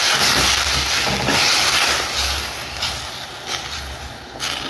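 A spoon stirring coconut milk and water in a cooking pot, the liquid swishing in repeated strokes about once a second, dying down after about three seconds.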